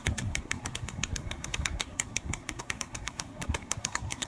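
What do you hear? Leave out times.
Paper pages of a hand-drawn flipbook flicking off the thumb one after another.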